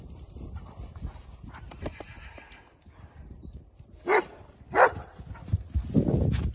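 Horse's hooves thudding on grass as it prances and trots, with two short sharp animal calls about four and five seconds in.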